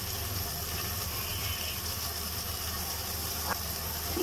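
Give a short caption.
Onions and whole spices cooking in oil and a little water in a metal pot, a faint steady sizzle over a low steady hum.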